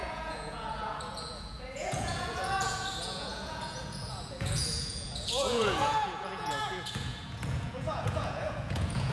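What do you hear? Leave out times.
Basketball game on a hardwood court in a large echoing hall: the ball bouncing and players' voices calling out, with sharp knocks and short squeals scattered through.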